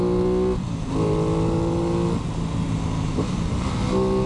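Aprilia RS660's parallel-twin engine pulling hard as the bike accelerates, its note rising through the gears. It breaks off briefly at about half a second in, again past halfway and once more near the end, as it shifts up with the quickshifter.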